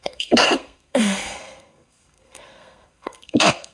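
A woman sneezing repeatedly. A sharp sneeze comes about half a second in, followed by a long, noisy release. Then a short intake of breath, and another sneeze about three and a half seconds in.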